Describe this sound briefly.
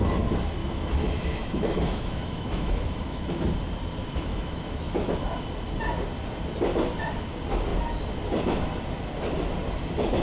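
Diesel railcar running over jointed track, its wheels clicking regularly over the rail joints.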